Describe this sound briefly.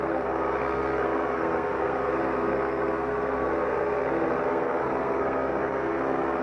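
Solo 210 single-cylinder two-stroke paramotor engine and propeller running steadily in flight, with a slow, regular pulsing beat in the drone.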